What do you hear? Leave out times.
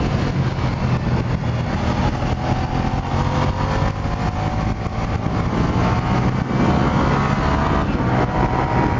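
2003 Suzuki SV650S's 90-degree V-twin engine under hard riding, heard muffled from inside the rider's helmet. Its revs rise and fall over and over, with a few brief dips.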